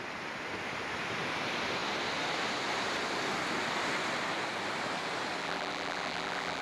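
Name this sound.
ocean surf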